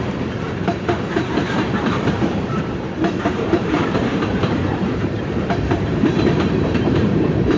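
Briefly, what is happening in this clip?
Loud, continuous noise of railroad cars rolling past, wheels clicking over the rail joints.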